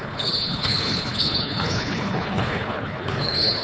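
Basketball being dribbled on a hardwood gym floor, bouncing about every half second, over the general noise of a game in the hall.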